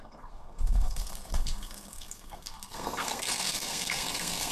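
Bathtub faucet turned on: two low thumps about a second in, then water running steadily from the tub spout into the tub from about three seconds in.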